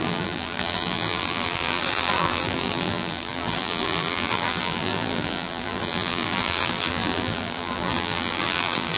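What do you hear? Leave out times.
Carpet extraction wand hissing as it is drawn over wet carpet.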